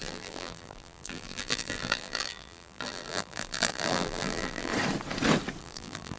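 A metal shovel scraping and digging through campfire ash and coals to uncover a damper buried in the ashes: a run of irregular scrapes, busiest and loudest about four to five seconds in.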